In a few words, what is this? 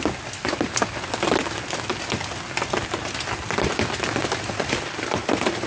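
raincoat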